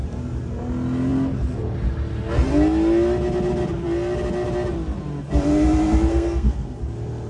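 BMW E36's engine heard from inside the cabin, its revs rising and falling several times as the car is driven hard, with a brief sharp drop in revs just before five and a half seconds in, over tyre and road noise.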